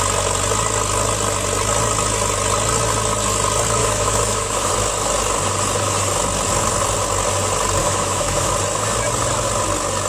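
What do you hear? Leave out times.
Truck engine idling steadily, a recorded engine sound laid over a plastic toy dump truck being played with.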